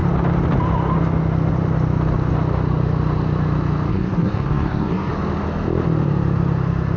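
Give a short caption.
Motor scooter engine running under way, its pitch rising and falling with the throttle several times, over steady wind and road noise.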